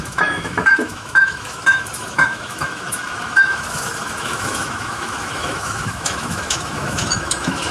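Sharp metal-on-metal knocks, about two a second, each ringing briefly, as a steel truck lift-axle bush and bracket are worked with a metal tool. The knocks stop about three and a half seconds in, leaving a steady hiss with light clicks.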